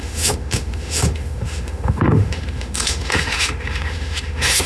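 A clear plastic cash pocket in a ring binder being handled, crinkling and rustling, with scattered small clicks and a single loud thump about two seconds in.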